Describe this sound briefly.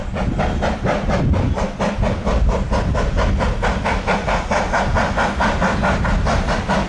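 Double-headed steam locomotives, GWR Saint-class 4-6-0 2999 Lady of Legend and LMS Ivatt Class 2 2-6-0 46447, chuffing as they approach: a fast, regular run of exhaust beats with steam hiss that grows steadily louder.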